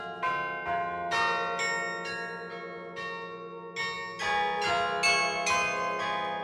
Carillon de l'abbatiale de St-Amand-les-Eaux - Abbatiale de St-Amand-les-Eaux
Abbatiale de St-Amand-les-Eaux
Carillon "The Final Countdown"
Maître carillonneur : Charles Dairay
Hauts-de-France, France métropolitaine, France